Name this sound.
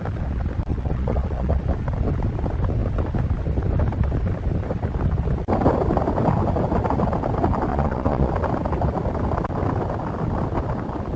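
wind noise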